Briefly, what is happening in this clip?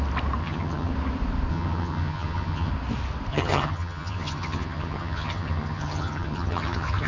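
Kayak paddling.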